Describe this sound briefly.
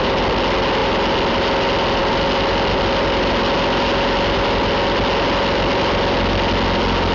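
Motorcycle engine running at a steady highway cruise, its note holding even, under loud wind rush on the microphone.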